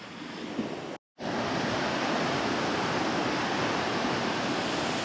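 Mountain stream rushing over rocks and small cascades: a steady, dense rush of water that cuts in abruptly after a brief silent gap about a second in. Before the gap there is only quieter outdoor background noise.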